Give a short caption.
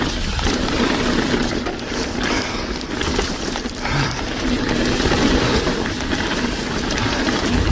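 Mountain bike riding down a trail, heard from a chest-mounted action camera: a continuous rattle and rumble of tyres and frame over the dirt and rocks, with wind noise on the microphone and a steady faint buzz underneath.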